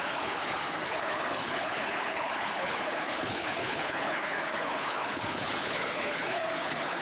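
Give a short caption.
Boxing gloves smacking coaches' focus mitts in irregular runs of sharp hits, from several pairs working at once. Under them runs a steady murmur of crowd voices in a large sports hall.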